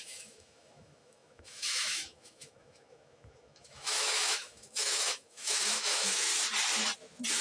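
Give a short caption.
Repeated puffs of air blown through a metal blowpipe into a wood fire in a clay stove: about eight strong, breathy blasts in a row, with short gaps between them. Before the puffs come two soft swishes of hands rubbing grain on a woven bamboo tray.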